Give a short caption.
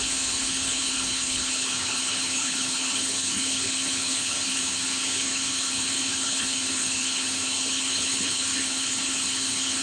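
Countertop jug blender running steadily, its motor puréeing papaya leaves in warm water into a green juice.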